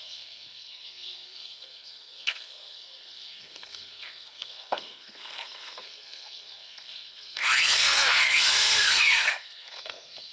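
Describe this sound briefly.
DeWalt DCS578 60V Flexvolt brushless circular saw triggered in short bursts through thin branches. Each time it spins up, cuts, and its electric brake pulls the blade quickly to a stop.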